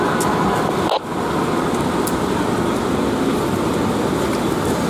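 Street traffic: vehicle engines running in slow, stop-and-go traffic as a steady rumble. About a second in there is one sharp, very short burst.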